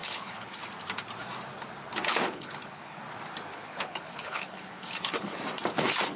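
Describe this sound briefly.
Wire cutters snipping wires, and wire bundles and parts rattling against the sheet-metal chassis of an old FM receiver being stripped apart: irregular sharp snips, clicks and clinks.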